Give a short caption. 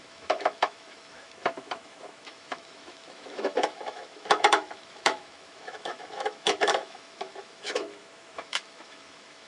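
Hand screwdriver backing out the screws of a UPS's sheet-metal case: an irregular run of small clicks, scrapes and light knocks, in clusters with short pauses between.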